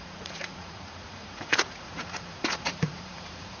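A few short knocks and scuffs, a close pair about two seconds in and more shortly after, as a large off-road wheel and tire is carried over and set down.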